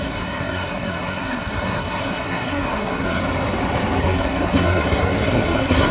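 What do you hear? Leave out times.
060-DA (LDE 2100) diesel-electric locomotive with its Sulzer 12-cylinder diesel running as it passes on its own.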